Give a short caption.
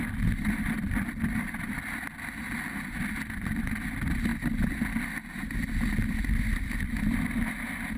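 Steady, loud rush of wind and snow sliding under a ski or snowboard run down a groomed slope, picked up by a camera riding low over the snow, with a muffled sound that barely changes.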